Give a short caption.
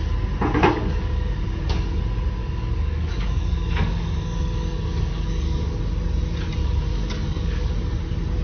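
Diesel engines of heavy construction machinery running steadily with a low rumble and a faint steady whine.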